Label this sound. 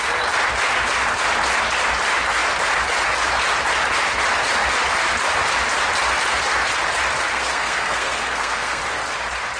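crowd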